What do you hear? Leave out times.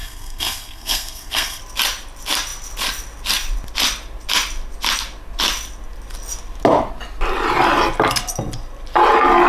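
Food prep at a wooden cutting board: a run of sharp ticks.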